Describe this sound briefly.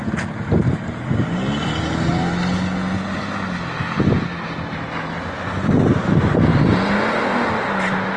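Mercedes-Benz W210 E 300 TD estate's straight-six diesel engine held at high revs while the car drifts on wet pavement.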